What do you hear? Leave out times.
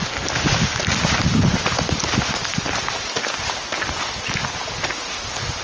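Footsteps on a loose stony path, faint and irregular, growing quieter as the walker moves away.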